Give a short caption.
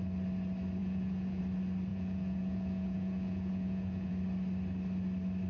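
Embraer ERJ regional jet's Rolls-Royce AE 3007 turbofans running steadily at taxi power, heard from inside the passenger cabin: an even, loud low hum with a fainter higher tone and an airy hiss, with no spool-up.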